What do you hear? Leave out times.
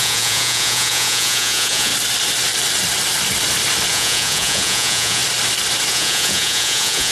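Pork, squash and eggplant sizzling steadily in a metal wok.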